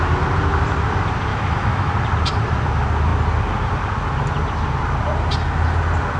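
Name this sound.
bird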